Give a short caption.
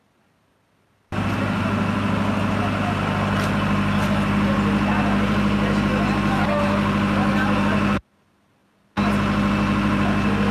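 A steady low motor hum with indistinct voices behind it.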